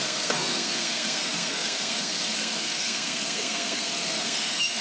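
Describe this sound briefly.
Paddle mixer running, its paddles on a horizontal shaft churning powder in a steel trough: a steady hissing rush with a faint high whine and a few light knocks.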